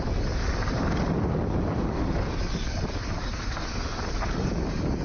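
Wind rushing over the microphone of a rider-worn camera during a mountain bike descent: a loud, even rumble with no break.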